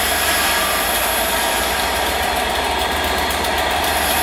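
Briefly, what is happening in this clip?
EWS Class 67 diesel locomotive hauling passenger coaches, its two-stroke V12 diesel engine running with a steady deep hum as it passes at close range.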